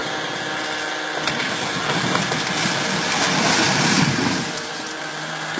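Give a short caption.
A concrete slab breaking away from its pillar and collapsing.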